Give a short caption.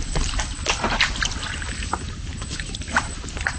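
Bare feet squelching and sloshing through wet mangrove mud and shallow water, with scattered sharp clicks and pops as a metal crab hook probes the mud.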